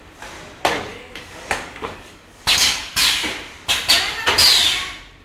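Semi-automatic starch moulding line working its wooden starch trays: about four sharp knocks in the first two seconds, then several louder, longer hissing, scraping bursts in the second half.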